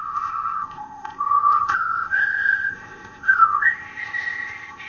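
A man whistling a tune: a run of held notes that climb step by step, with a quick dip and upward glide, ending on a long high note. A few light clicks sound between the notes.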